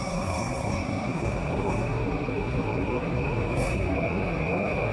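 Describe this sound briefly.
E235-series electric train heard from inside a motor car, with steady running rumble.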